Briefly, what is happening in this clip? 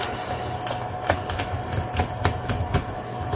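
Small, irregular clicks and ticks of a small screwdriver turning the screws that hold a Lenovo ThinkPad T440's internal battery in its chassis, over a faint steady hum.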